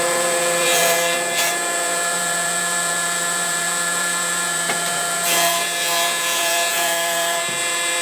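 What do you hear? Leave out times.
Nisino combination jointer-planer running steadily as a thick wooden block feeds through its thicknesser, a steady hum with a cutting hiss. A few sharp knocks break in here and there.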